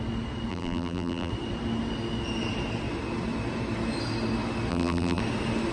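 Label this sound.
subway train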